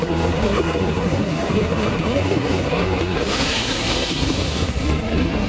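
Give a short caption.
MCL 80 rack-and-adhesion metro train pulling into an underground station: a loud, steady rumble of motors and wheels on rails.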